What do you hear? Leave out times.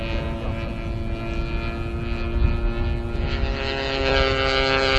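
OS 160 FX two-stroke glow engine of a Seagull Edge 540 radio-controlled model plane in flight, a steady propeller drone that swells and shifts in pitch as the plane manoeuvres.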